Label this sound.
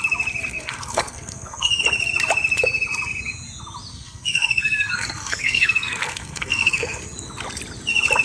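bird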